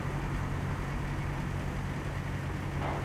Edvard Rusjan square, Nova Gorica, Slovenia - White noise
The sound of an air conditioning mixed with the sounds from the street.